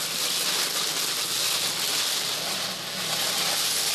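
Thin packing paper rustling and crinkling as it is handled and pulled open by hand.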